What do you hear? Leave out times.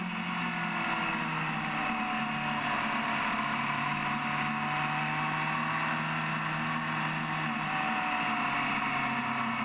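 Suzuki sportbike engine running hard at highway speed under steady wind noise.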